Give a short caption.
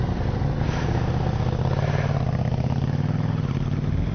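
Motorcycle engine pulling away and accelerating through the gears.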